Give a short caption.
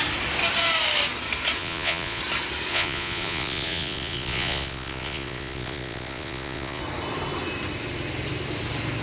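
Workshop machine hum running steadily, with three bouts of metal clinking and scraping on metal.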